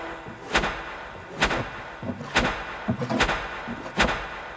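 A sharp knock repeated at an even pace, a little under once a second, about seven times, each with a short ringing tail, like a slow percussion beat.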